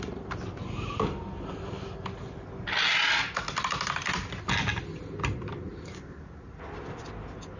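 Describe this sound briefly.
Mechanical keyboard keys clacking in scattered irregular clicks.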